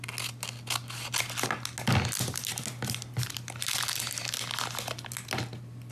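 Clear plastic packaging bag crinkling and crackling as it is handled and torn open by hand, in irregular bursts that are loudest about two seconds in.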